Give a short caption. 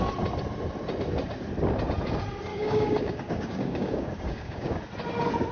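A passing train, its wheels clattering steadily over the rail joints, with brief ringing whines now and then.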